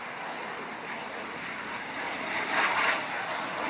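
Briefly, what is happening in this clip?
Cessna Citation CJ2 business jet taking off under full power from its two Williams FJ44 turbofans. A high whine slowly falls in pitch over a broad roar.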